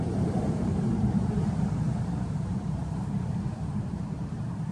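A steady low rumble, a little louder about a second in.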